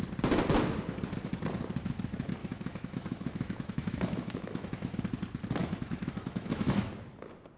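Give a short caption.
Consumer fireworks going off.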